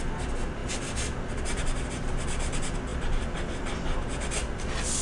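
Blue-line pencil scratching across drawing board paper in a run of short, faint sketching strokes, with a longer, louder stroke near the end.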